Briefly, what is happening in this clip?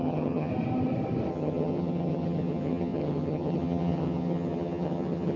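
Rhaetian Railway electric trains running through the station: a steady rumble of wheels on rails with a few brief high wheel squeals.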